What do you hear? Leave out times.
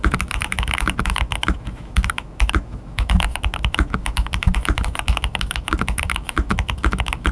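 Continuous fast typing on a lightly modded HexGears Soda68 mechanical keyboard with Gateron Silver linear switches and PBT double-shot Cherry-profile keycaps: a dense, uneven run of key presses.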